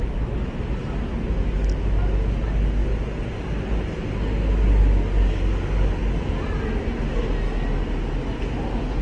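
Street noise heard while walking: a steady low rumble, loudest about four and a half seconds in, with faint voices of passers-by.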